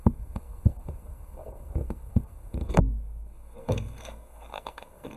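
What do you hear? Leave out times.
Handling noise.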